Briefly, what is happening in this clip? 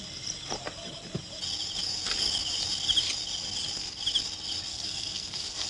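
Crickets and other night insects chirping in a steady high trill with pulsing chirps, with a few faint rustles in the undergrowth.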